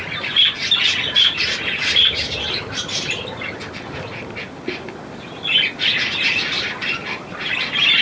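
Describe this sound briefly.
Budgerigars chattering with quick, short, high chirps, in two busy spells with a quieter stretch between them.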